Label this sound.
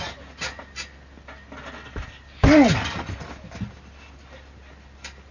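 punching bag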